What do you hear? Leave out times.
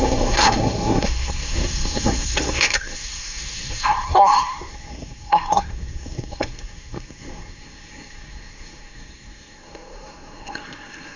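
Metal camp cookware clinking around a freshly lit spirit burner.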